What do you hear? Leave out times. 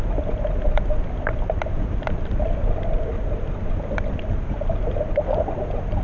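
Sea water heard through a submerged camera housing.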